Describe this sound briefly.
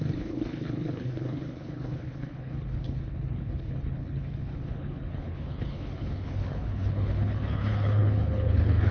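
A car driving: engine running under road noise, its pitch shifting up and down with changing speed.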